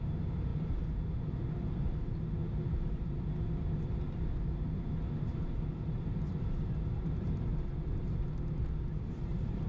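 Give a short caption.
Cabin noise of an Airbus A320 taxiing: a steady low rumble from the engines at taxi power, with faint steady whining tones above it, heard from inside the cabin.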